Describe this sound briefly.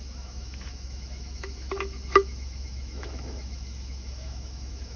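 Steady low hum and an even high hiss in the background.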